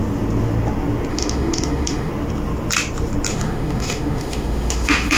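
Light clicks and taps from gluing rowan berries onto a paper leaf with a hot glue gun: a few soft clicks, a sharper click about two and a half seconds in, and a quick run of three or four louder clicks near the end.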